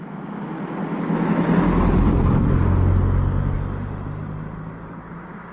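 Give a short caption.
A vehicle driving past on the road.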